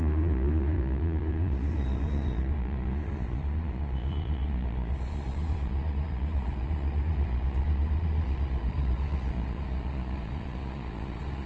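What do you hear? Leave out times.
Freight train's diesel locomotive running with a steady low rumble.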